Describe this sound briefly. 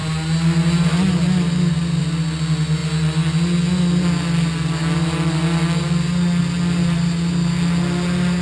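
ArduCopter quadcopter's four electric motors and propellers buzzing loudly and close up, the pitch shifting up and down as the motors change speed to hold and steer the craft.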